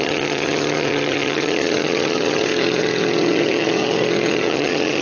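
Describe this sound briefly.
Rat rod engine running at a lumpy, fast-pulsing idle.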